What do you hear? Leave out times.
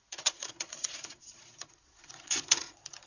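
Video cassette recorder mechanism clicking and clunking as a tape is loaded to play, with a small motor whirring on and off.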